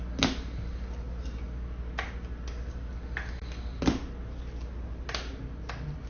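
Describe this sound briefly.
Sparse, irregular sharp clicks and taps from handling things at a desk, over a steady low hum.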